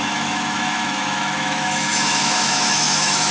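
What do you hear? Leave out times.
INMAR Tesar LX belt sharpening machine running steadily with a constant motor whine.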